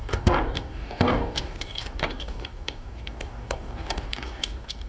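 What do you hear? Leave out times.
Plastic parking-sensor brackets handled and fitted into a modular steel bumper: irregular clicks, knocks and light rattles with short pauses.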